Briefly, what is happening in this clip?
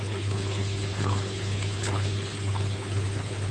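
Hot oil in an iron kadai bubbling and crackling with scattered small pops as a layered khaja pastry deep-fries, over a steady low hum.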